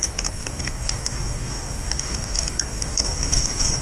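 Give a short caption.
Climbing gear clinking: carabiners and a spring-loaded camming device click and rattle as the cam is set in a rock crack and a sling is clipped to it. The sound is a scatter of light metallic ticks.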